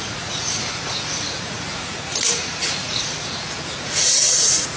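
A single sharp click of a cigarette lighter about two seconds in, then a breathy hiss of smoke being blown out near the end, over a low steady background hiss.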